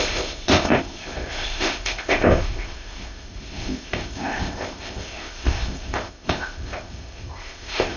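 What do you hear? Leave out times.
A towel rubbing over a wet dog's coat, with a few sharp knocks against the grooming table.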